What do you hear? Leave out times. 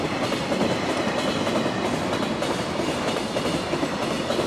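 Container freight train passing at speed, its wheels clattering in a rapid rhythm over the rail joints.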